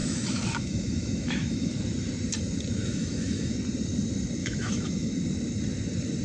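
Portable gas camping stove burning steadily under a metal kettle, a low even rush, with a few light metallic clicks and taps as the kettle and its lid are handled, the sharpest about a quarter second and two seconds in.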